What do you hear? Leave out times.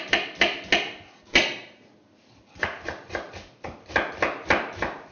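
Knife chopping raw beef, and onion, on a wooden cutting board.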